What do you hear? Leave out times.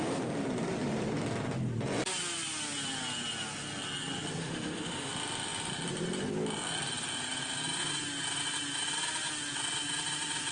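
Race-tuned Yamaha F1ZR two-stroke engine, bored to 116cc, revved hard again and again, its pitch sweeping up and down.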